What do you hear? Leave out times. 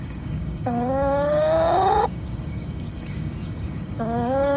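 Backyard chickens calling.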